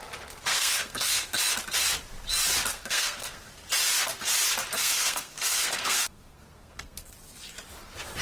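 Hand-pump spray bottle spritzing a school bus window for tint film: a run of short hissing sprays, about seven over some five seconds, then they stop.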